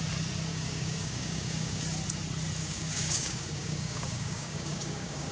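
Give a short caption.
Steady low engine-like hum.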